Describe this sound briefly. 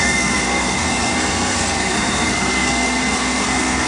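Airliner turbofan engine turned slowly on its starter during a freshwater engine wash.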